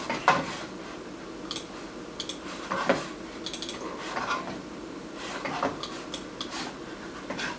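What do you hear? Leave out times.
About a dozen light clicks and knocks, spread irregularly, some sharp and thin, a few duller and fuller, over a faint steady room hum.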